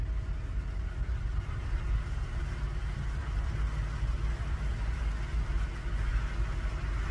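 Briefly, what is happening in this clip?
Car driving, heard from inside the cabin: a steady low rumble of engine and tyres on the road.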